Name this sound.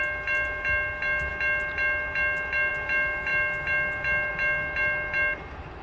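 crossing bell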